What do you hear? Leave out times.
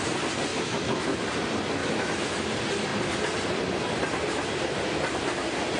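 Freight train of covered hopper cars rolling past close by: a steady, loud noise of steel wheels on rail that holds even throughout.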